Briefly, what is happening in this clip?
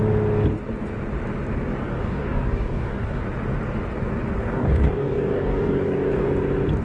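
Aston Martin DBS Superleggera's twin-turbo V12 through a Quicksilver Tian sport exhaust, heard from the rear of the car while driving.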